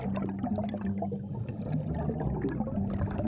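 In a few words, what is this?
scuba regulator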